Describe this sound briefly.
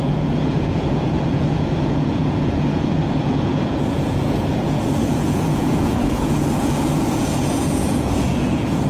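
Metre-gauge NStCM electric train heard from inside a passenger car: a steady rumble of wheels on rail.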